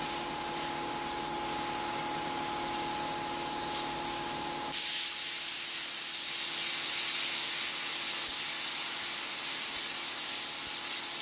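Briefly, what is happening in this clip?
Eastwood Versa Cut 60 plasma cutter cutting through a steel truck frame rail. A steady hum.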